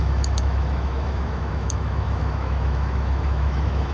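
Steady low rumble of outdoor background noise, with a few faint clicks about half a second and two seconds in.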